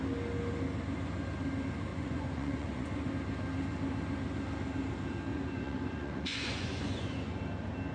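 Amtrak passenger train passing close at speed: Amfleet II stainless-steel coaches rolling by with steady wheel-on-rail noise. A sudden brief hiss about six seconds in.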